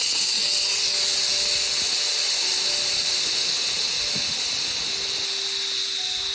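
Steam hissing out of an electric pressure cooker's pressure-release valve as it is turned from closed to open, venting the pressure after cooking. The hiss starts suddenly and slowly weakens.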